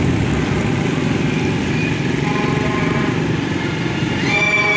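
Steady road noise of a vehicle moving through traffic, a low rumble throughout. A short high steady tone sounds near the end.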